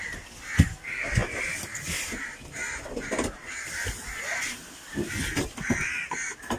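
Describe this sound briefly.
Crows cawing over and over, with a few sharp knocks.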